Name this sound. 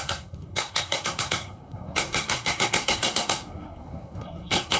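hammer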